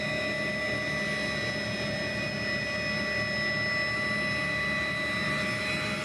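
Helicopter engine and rotor running steadily in low flight just after lift-off, heard from inside the cabin, with a steady high whine over the rotor noise.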